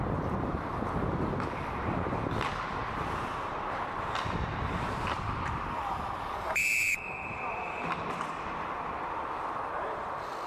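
Referee's pea whistle blown once, a short, very loud blast about six and a half seconds in that echoes in the arena for about a second: the signal to stop play as the goalie covers the puck. Before it, skates scrape the ice and sticks clack.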